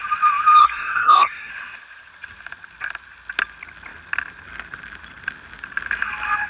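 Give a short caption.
Ride noise picked up by a bicycle-mounted action camera: a steady hum of wind and tyres, with sharp clicks, knocks and rattles as the bike rides over bumps.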